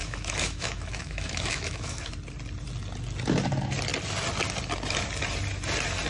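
Scissors snipping through a plastic courier mailer bag, then the plastic crinkling and rustling as the bag is pulled open. There are two sharp knocks, about three and a half and four and a half seconds in.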